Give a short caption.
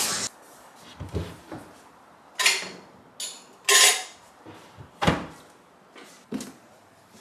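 Household handling sounds of a plastic storage box and a cabinet.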